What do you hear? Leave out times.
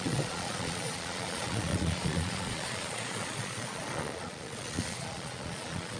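Sea surf washing onto the shore, with strong wind buffeting the microphone in uneven low gusts.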